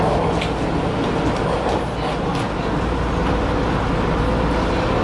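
Hawker Siddeley H5 subway car heard from inside the car as the train runs: a steady rumble with a few sharp clicks in the first half and a faint steady tone coming in about halfway.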